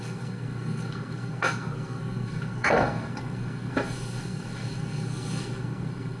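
GoWISE USA air fryer running at a cooking setting with a steady low hum from its fan. A few sharp clinks sound over it, the loudest about three seconds in.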